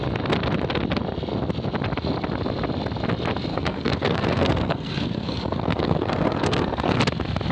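Wind buffeting the microphone of a camera riding on a moving motorcycle, a loud, steady rush with frequent gusts, with the motorcycle's engine and road noise underneath.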